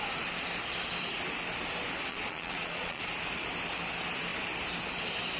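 Shallow stream running over rocks and stones, a steady rushing hiss of water that cuts off abruptly near the end.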